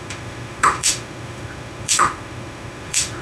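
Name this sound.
electric fence spark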